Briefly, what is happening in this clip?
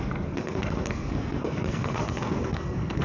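Fireworks display.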